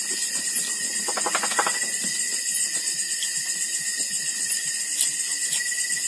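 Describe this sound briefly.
A steady night chorus of trilling insects (kuliglig).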